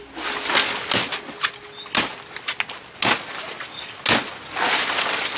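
Machete chopping into the base of a plant stalk: four sharp strokes about a second apart, with lighter cuts and knocks between them.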